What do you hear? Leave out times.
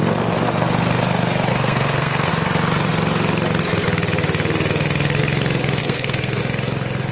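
Small go-kart engine running steadily, growing louder and fainter as the kart comes near and moves away.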